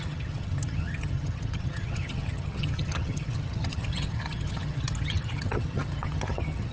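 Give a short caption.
Cats chewing and eating raw chicken: many small, irregular wet clicks and smacks of teeth and tongues, over a low background rumble.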